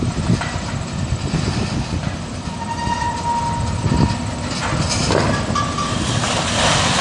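Wrecking-ball demolition of a brick building: a steady mechanical rumble from the crane with irregular knocks and clattering, loudest right at the start. A short whine comes about two and a half seconds in.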